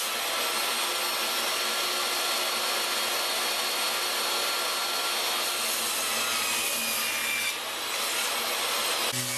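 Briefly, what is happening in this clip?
Table saw running and cutting wood, a steady loud whirring noise with a few brief dips.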